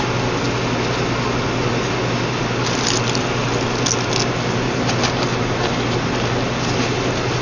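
Steady low machine hum from equipment in a small food stall, with a few faint soft clicks and rustles as gloved hands fold a thin crepe over scoops of ice cream.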